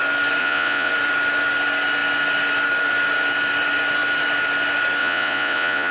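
Handheld craft heat tool running, a steady rush of blown air with a constant high whine, drying stamped ink on a card.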